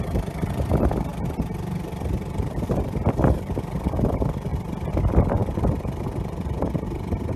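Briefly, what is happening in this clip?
Small outboard motor running steadily at low speed, pushing a dinghy through choppy water, with irregular splashes of water against the hull.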